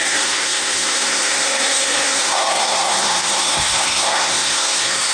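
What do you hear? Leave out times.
A Euro Fine EF6239 1000-watt handheld vacuum cleaner running in blower mode, a steady rush of air with a steady motor whine, blowing dust out of its filter.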